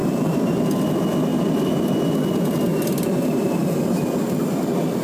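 Cabin noise of a CRJ-200 regional jet taxiing after landing: a steady rumble from its rear-mounted GE CF34 turbofans and the airframe. A faint high whine rises a little and falls back in the first few seconds.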